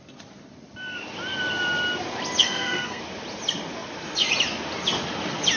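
Baby macaque crying in distress. After a quiet first second come a couple of flat, high piercing notes, then about five shrill calls that each slide steeply down in pitch.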